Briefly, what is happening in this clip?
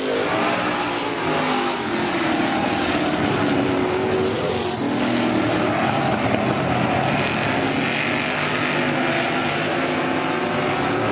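A pack of eight-cylinder dirt-track stock cars racing at full throttle, their engines running continuously. The engine pitch swells and falls several times as cars pass by.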